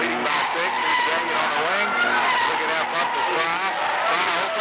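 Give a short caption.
Basketball sneakers squeaking on a hardwood gym floor in many short chirps, with a basketball bouncing and a crowd's steady background noise and voices.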